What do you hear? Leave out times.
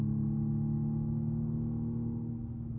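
Car engine heard from inside the cabin while driving a wet circuit. It holds a steady drone.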